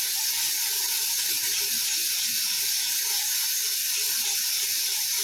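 Ribbon spool of a manual typewriter being turned by hand, its ratchet mechanism clicking faintly as the ribbon is wound back to the right-hand spool.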